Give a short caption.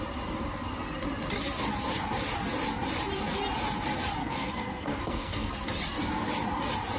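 Stir-frying noodles in a wok: a metal ladle scrapes and clatters against the wok in repeated bouts as the noodles are tossed, over the steady hiss of a high-flame gas burner.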